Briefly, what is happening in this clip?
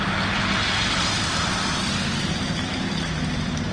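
Heavy diesel machinery engine running steadily with a low drone.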